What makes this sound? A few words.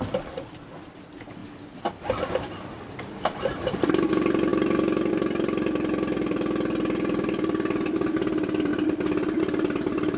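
outboard motor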